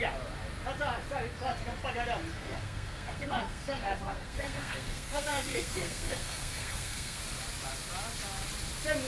Beitou Park - The young and the elderly